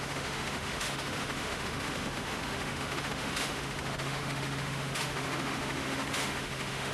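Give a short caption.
Helicopter engine and rotor drone.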